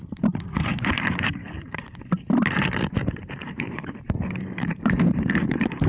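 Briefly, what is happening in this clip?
Seawater sloshing and gurgling over the microphone of a camera held just under the surface in shallow water, with irregular muffled knocks and splashes.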